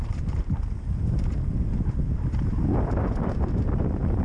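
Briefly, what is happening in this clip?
Heavy wind buffeting the microphone on a fast downhill mountain-bike descent, with the Norco Aurum downhill bike rattling and knocking irregularly over rocks and roots.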